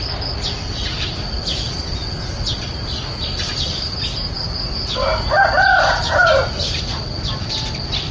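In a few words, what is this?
insects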